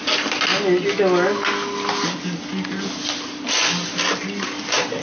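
Plastic Lego bricks clicking and clattering as a child handles them and snaps them onto a baseplate: a handful of separate sharp clicks spread over several seconds.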